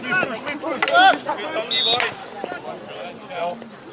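Players shouting across a shinty pitch during a tackle. Just after two seconds in there is one sharp wooden crack from a shinty stick (caman) striking.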